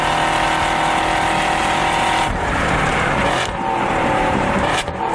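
Car engines running at speed on a racetrack, in short segments that change abruptly; near the end an engine note falls in pitch.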